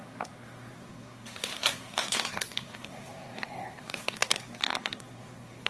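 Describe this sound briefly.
A folded paper instruction sheet being handled and unfolded.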